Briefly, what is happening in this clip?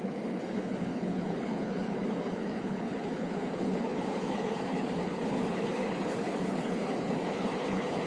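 683-series electric multiple unit pulling out of a station and gathering speed past the platform.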